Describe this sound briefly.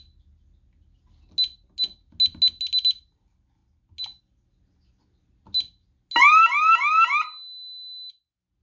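DSC alarm keypad beeping a single high note as its keys are pressed.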